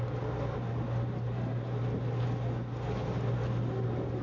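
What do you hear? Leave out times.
An engine running steadily at a constant low hum, with the noise of the surroundings over it.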